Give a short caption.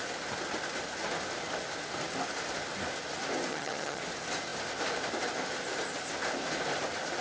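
Steady rain on the roof, with small rustles and clicks from cracker packets and a knife being handled.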